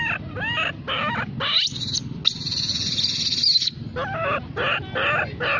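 Baby long-tailed macaque crying for its mother: a rapid run of short, high, squealing cries, several a second, broken from about one and a half to three and a half seconds in by a harsher, higher shrill sound that starts and stops abruptly.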